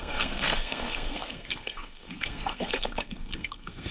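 Soft, scattered ticks and rustles of crouching and shifting on a pebbly, leaf-strewn riverbank while a Murray cod is lowered into the water by hand, with faint drips of water.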